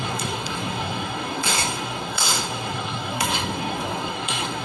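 Metal fork and spoon clinking against a plate while eating, about five short ringing clinks spread out, the loudest about halfway through.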